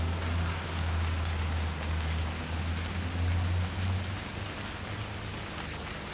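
Steady hiss over a low rumble, easing off slightly in the last couple of seconds.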